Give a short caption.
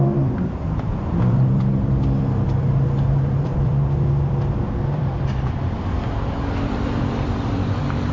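Busy city road traffic: vehicle engines running and passing over a steady wash of road noise.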